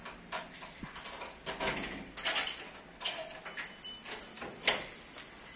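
Footsteps on paving tiles with scattered light clicks and knocks at an irregular pace, and a few sharper clicks in the second half.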